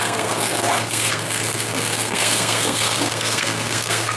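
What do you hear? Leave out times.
Plastic masking film crinkling and rustling as it is pulled from a roll and handled over the engine bay, with small irregular clicks and scrapes.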